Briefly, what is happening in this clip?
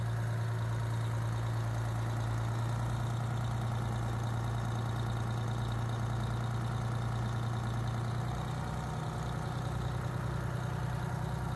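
1989 Detroit Diesel 6V92TA, a two-stroke turbocharged V6 diesel, idling steadily.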